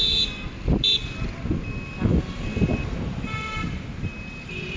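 Wind buffeting the microphone over engine and road rumble while riding a scooter through town traffic. A short high beep repeats about twice a second, and brief vehicle horn toots sound at the start, about a second in, and again past halfway.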